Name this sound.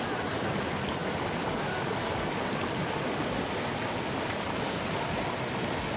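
stream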